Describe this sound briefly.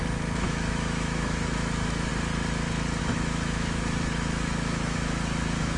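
Pressure washer's engine running steadily at a constant speed, an even drone that does not change.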